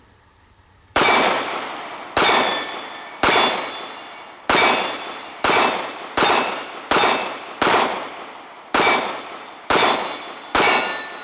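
Mossberg MC2c 9mm pistol fired in a steady string of about thirteen shots, roughly one a second, starting nearly one and a half seconds in. Nearly every shot is followed by the ringing clang of a hit steel target.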